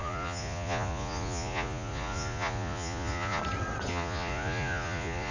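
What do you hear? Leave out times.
Forest birds calling: several slurred whistles that rise and fall, and a run of short, high chirps. A few sharp clicks or snaps come in between.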